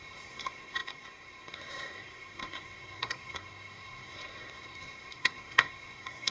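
Small clicks and taps of a Silverstone Heligon HE01 cooler's metal mounting rail being fitted over the mounting bolts by hand, scattered and irregular, the loudest about a second before the end. A faint steady high whine sits underneath.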